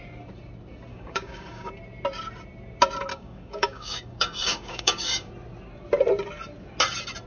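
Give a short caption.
Metal spoon stirring, scraping and clinking against a stainless steel saucepan while meatballs in tomato sauce are spooned out. The first part is quieter with a faint steady hiss.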